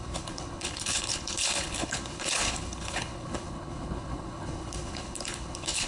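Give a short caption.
Foil-wrapped trading-card packs being torn open and their wrappers crinkled.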